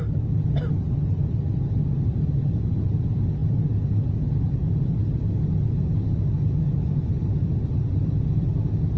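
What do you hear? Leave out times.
Cabin noise inside an Airbus A350-1000 climbing out after takeoff: a steady, loud low rumble of the Rolls-Royce Trent XWB engines and airflow over the fuselage, with no change in level.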